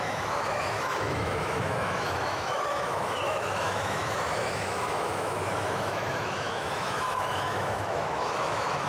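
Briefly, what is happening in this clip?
Several electric RC off-road buggies racing, their motors whining up and down in pitch as they accelerate and brake, over a steady haze of running noise.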